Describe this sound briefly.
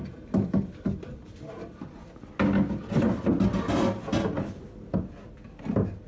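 Knocks, scrapes and clatter of a kitchen hood's blower fan unit being handled and shifted inside the wooden hood.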